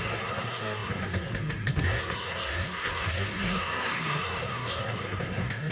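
Kawasaki Victor 150's single-cylinder two-stroke engine being revved while the bike stands still, blipped up and dropping back several times, through an aftermarket expansion-chamber exhaust with a chrome silencer.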